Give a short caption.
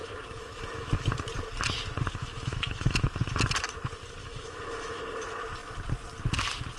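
Mountain bike descending a rough gravel track, heard from a helmet-mounted camera: tyres crunching over loose stones, with frequent irregular knocks and rattles as the bike hits bumps, over a steady low rumble of wind on the microphone.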